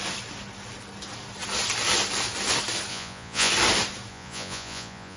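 Clear plastic wrap crinkling and rustling as it is pulled off a headlight, in irregular swells, loudest a little before four seconds in.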